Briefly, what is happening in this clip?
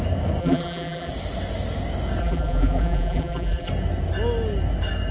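Diesel locomotive and intercity coaches rolling slowly into a station, braking to a stop. A steady low engine drone grows louder as the locomotive draws level.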